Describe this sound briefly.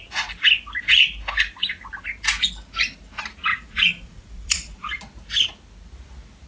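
Male budgerigar warbling: a fast, busy chatter of clicks and short chirps.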